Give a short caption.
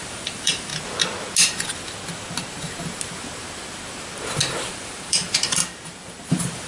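Steel hex key clicking against the bolt heads and metal engine casing while chainsaw muffler bolts are tightened.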